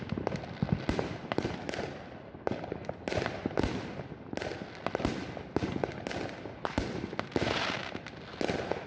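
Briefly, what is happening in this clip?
Fireworks going off all around.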